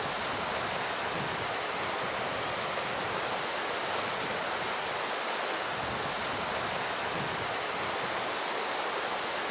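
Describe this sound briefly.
Steady rushing of river water flowing over rocks, with wind.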